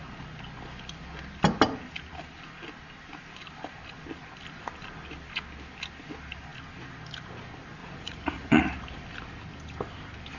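A person chewing food close to the microphone, with many small wet mouth clicks and smacks. Two louder knocks cut through, a double one about two seconds in and another near nine seconds in.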